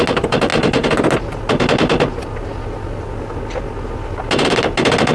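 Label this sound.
hammer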